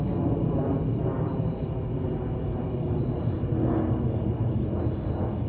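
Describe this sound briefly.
Crickets chirping in a steady high pulsing chorus, over the low rumble of a distant aircraft passing overhead.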